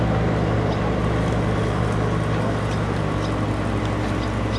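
Light rain pattering as scattered, irregular faint ticks over a steady low background noise.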